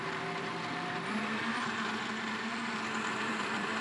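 Countertop jug blender running, its motor blending banana, berries and water into a smoothie. The motor hum steps up a little in pitch just over a second in.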